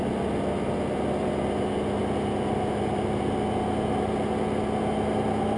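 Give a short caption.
Dodge Ram's 5.9-litre Cummins turbo-diesel running steadily on a chassis dyno, a constant drone.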